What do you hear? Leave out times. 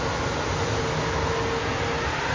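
Airbus A340's four jet engines running as the airliner taxis past close by.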